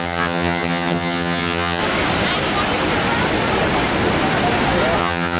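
Niagara Falls thundering down close by, a loud, steady, dense rushing roar of falling water heard from a boat at its base. A brief knock comes about half a second in.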